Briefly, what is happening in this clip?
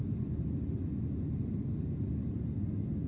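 Steady low rumble inside the cabin of a Boeing 737-700 in flight, heard from a window seat over the wing: its CFM56 jet engines and the rush of air past the fuselage.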